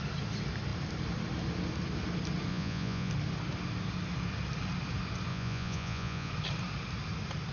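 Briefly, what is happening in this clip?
Steady low rumble of outdoor background noise.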